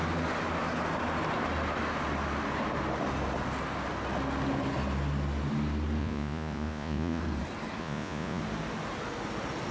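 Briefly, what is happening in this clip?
Road traffic at a city intersection: car and van engines running as vehicles pass and pull away.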